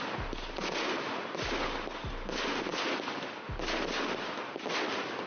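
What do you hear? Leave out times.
Fireworks display.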